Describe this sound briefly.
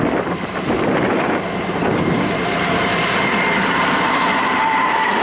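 Diesel railcar M286.0 with its coaches approaching and passing close by: engine and wheels clattering over the rail joints.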